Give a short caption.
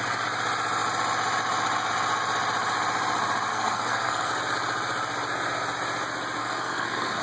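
Motorcycle engine idling steadily through a loud aftermarket exhaust.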